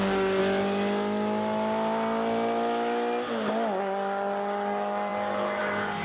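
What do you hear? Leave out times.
Racing touring car engine at high revs, its pitch climbing through the gears with short drops at each shift or lift, several times over.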